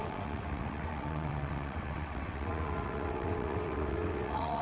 my neighbor practicing her vocal skills, funny how you could hear the occasional audio-feedback in those speakers
"What we hear is mostly noise. When we ignore it, it disturbs us. When we listen to it, we find it fascinating." John Cage from Silence